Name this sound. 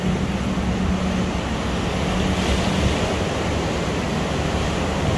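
ocean surf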